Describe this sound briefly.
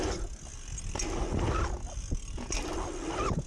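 Mountain bike ridden fast down a dirt-jump track: tyres rolling and rumbling over packed dirt with wind rush on the microphone, broken by several sharp knocks as the bike hits bumps and lands jumps.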